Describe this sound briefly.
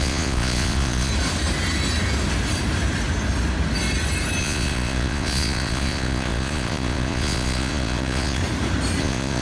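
Loaded hopper cars of a long freight rock train rolling past on steel rails: a steady heavy rumble of wheels on track, with squealing wheels coming and going and some clickety-clack over the rail joints.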